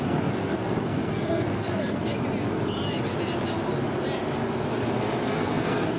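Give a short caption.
A field of V8-powered IMCA dirt-track race cars running at speed around the oval. Their engines blend into one loud, steady wall of sound.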